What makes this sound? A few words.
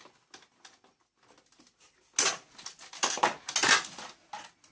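boombox dismantling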